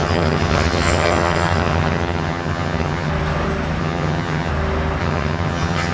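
A heavy iron-ore truck-and-trailer combination driving away at low speed, engine and tyres running steadily, over a constant machinery hum.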